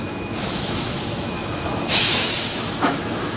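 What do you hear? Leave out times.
PET preform injection moulding machine with take-out robot running through its cycle.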